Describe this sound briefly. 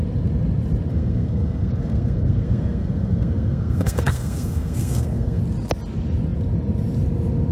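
Cabin noise of an Airbus A321-231 landing, heard from a seat behind the wing: a steady roar of the IAE V2500 engines and rushing air.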